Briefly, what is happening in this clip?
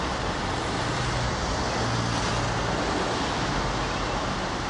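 Steady road traffic: cars, vans and trucks passing on a busy multi-lane city road.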